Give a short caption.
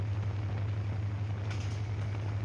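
Meter-gauge diesel locomotive running along the track: a loud, steady low engine drone under running noise.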